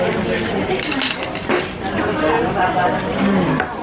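Café dining-room sound: other diners talking, with several sharp clinks of dishes and cutlery, the sharpest just before the end.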